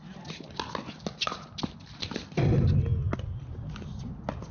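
Pickleball rally: sharp pops of paddles striking the plastic ball, several times, mixed with shoe steps on the hard court. A loud low thump about two and a half seconds in dies away over about a second.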